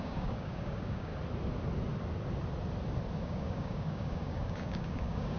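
Steady wind buffeting the microphone, with the wash of surf behind it.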